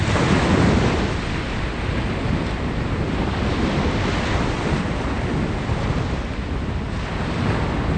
貓公石沙灘, Lieyu Township - At the beach
At the beach, Sound of the waves
Zoom H2n MS +XY